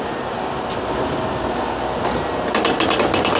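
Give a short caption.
Construction machinery.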